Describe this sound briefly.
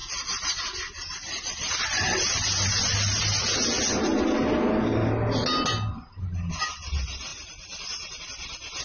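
Hand rubbing along the barrel of a Canon air rifle: scratchy rubbing strokes in stretches with short pauses, broken by a few sharp knocks.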